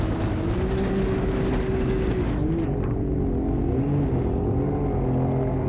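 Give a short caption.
Can-Am off-road vehicle engine running hard through mud and standing water, revving up and down repeatedly as the throttle is worked, with spray and splashing under the engine noise.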